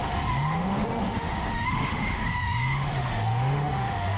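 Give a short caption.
FPV drone motors whining, the pitch bending up and down with throttle, over a drift car's engine revving up and down repeatedly and its tyres skidding as it slides.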